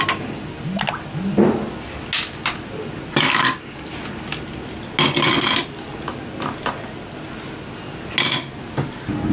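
Ice cubes going into a double-walled glass of black coffee, clinking against the glass and each other: about eight short, sharp clinks, spaced irregularly, some in quick pairs.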